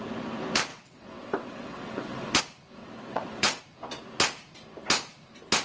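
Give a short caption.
Glock 19 Gen 4 9 mm pistol with an FD Compact suppressor firing about a dozen shots of 140-grain subsonic S&B ammunition.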